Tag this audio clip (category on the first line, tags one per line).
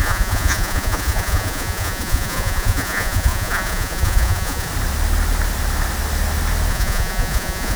Soundscapes > Nature
phenological-recording
modified-soundscape
artistic-intervention
sound-installation
natural-soundscape
Dendrophone
nature
soundscape
alice-holt-forest
data-to-sound
field-recording
raspberry-pi
weather-data